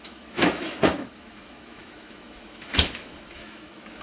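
Refrigerator being rummaged for bottled water: two knocks about half a second apart around a second in as things inside are moved, then a louder, deeper thump about three seconds in, like the fridge door being shut.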